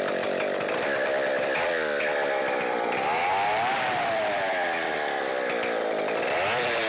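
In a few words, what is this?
chainsaw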